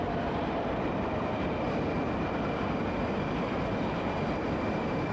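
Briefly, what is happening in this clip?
Moscow Metro 81-760A/761A 'Oka' train pulling into an underground station platform: a steady, loud rumble of wheels and running gear echoing in the station.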